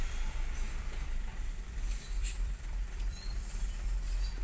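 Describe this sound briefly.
A large vehicle's engine heard from inside its cab: a low, steady rumble as it creeps along in slow traffic, with light scattered rattles.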